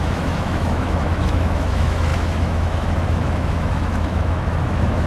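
A passing general cargo ship: a steady low engine drone under a constant wash of water and wind noise.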